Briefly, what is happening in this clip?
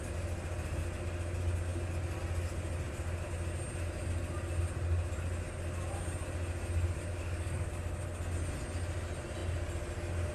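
Vaporetto water bus engine running steadily under way, a low steady drone, with the rush of water and air around the moving boat.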